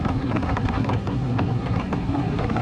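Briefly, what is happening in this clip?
Steady rain, with a dense patter of close drops ticking and a low steady rumble underneath.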